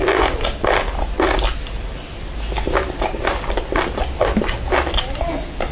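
A person eating Kolkata-style chicken chaap and biryani by hand, close to the microphone: chewing and lip smacks as a run of short, irregular clicks a few times a second.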